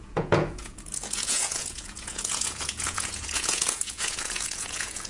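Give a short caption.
Clear plastic shrink-wrap film being slit and peeled off a CD jewel case. A few faint clicks and scratches come first.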